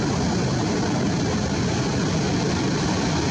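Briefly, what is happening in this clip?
Steady roar of ocean surf breaking and washing up a sandy beach, an even rumble that holds at the same level throughout.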